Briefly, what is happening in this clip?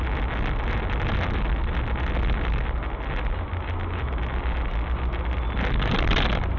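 Suzuki SX4 with an aftermarket K&N Apollo intake filter driving at a steady cruise: a loud, steady low rumble of engine and road noise.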